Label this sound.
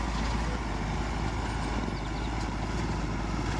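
truck engine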